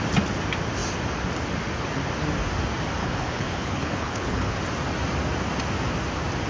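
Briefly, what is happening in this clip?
Steady outdoor background noise, even and hiss-like, with a few sharp clicks and taps scattered through.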